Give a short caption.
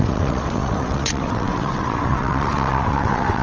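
Steady road traffic noise from cars and trucks on the highway bridge alongside, a continuous outdoor rumble.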